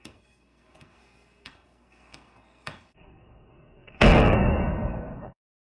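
Hands pressing and patting dough on a floured stone counter, a few soft thuds. About three and a half seconds in, a sudden very loud harsh burst of noise starts, fades over about a second and a half and cuts off abruptly.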